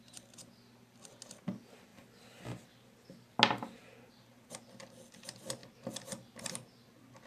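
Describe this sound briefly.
Light clicks and rubbing from hand-turning the main gear of an Abu Garcia baitcasting reel while grease is worked onto its teeth.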